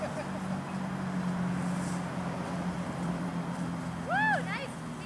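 Steady outdoor hum and noise with a low engine-like drone. About four seconds in, a child gives one short high squeal that rises and falls.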